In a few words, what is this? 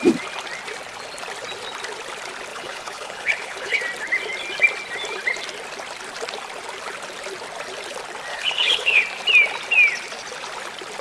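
stream and bird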